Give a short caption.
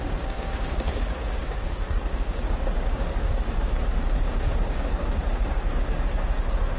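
Scania R520 timber truck's V8 diesel running at low revs as the truck and its log trailer reverse slowly across gravel: a steady low rumble that grows slowly louder as it comes closer.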